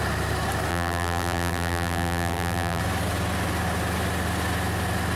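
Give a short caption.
Fire engine's motor running steadily at a constant speed, pumping water to the hose line, with a low even hum under a steady rushing noise.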